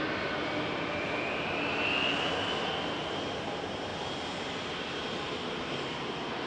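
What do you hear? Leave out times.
Airbus A220-300's Pratt & Whitney PW1500G geared turbofan engines running while the airliner taxis.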